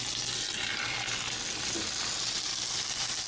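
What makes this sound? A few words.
frying steak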